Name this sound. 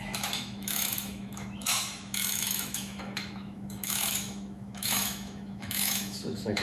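ratchet wrench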